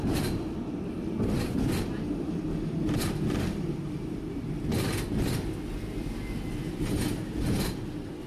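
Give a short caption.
Hong Kong double-decker tram running along its street tracks, heard from the upper deck: a steady low rumble of motor and wheels on rail.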